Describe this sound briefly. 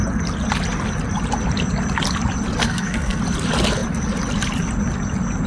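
Water running over rocks, a steady low rush with scattered sharp drips and splashes. A steady high-pitched tone sits above it throughout.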